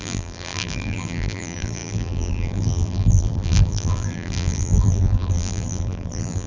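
Small songbirds chirping and calling in quick, high, scattered notes, with low rumbling bursts on the microphone, the loudest about three seconds in.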